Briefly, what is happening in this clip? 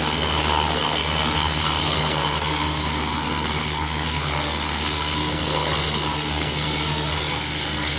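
Senke SKW-1625FB CNC router's spindle running steadily as its cutter carves a block of foam, a steady machine hum and whine.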